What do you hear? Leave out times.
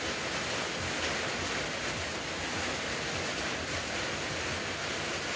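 Handheld propane torch burning with a steady hissing roar as it heats a part on the vehicle's underside.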